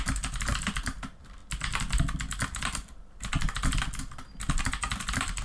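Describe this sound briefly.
Typing on a computer keyboard: fast, continuous runs of key clicks, broken by a few brief pauses.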